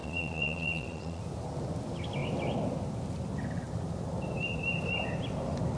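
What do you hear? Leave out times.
Outdoor woodland ambience: a steady low background rumble with a few short, high, even-pitched bird calls.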